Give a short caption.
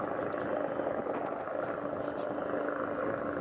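Boat engine running steadily under way, a constant drone with a held hum.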